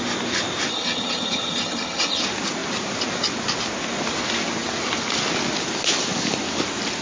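Hornbill rubber tapping knife shaving a thin strip of bark along the tapping cut of a rubber tree: faint scratchy scraping with small ticks. A single sharp click comes about five and a half seconds in.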